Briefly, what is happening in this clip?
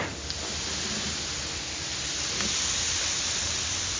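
Hot fat and meat juices sizzling with a steady hiss as a tiered iron rack of coiled sausages in pans is lifted out of a pit tandoor.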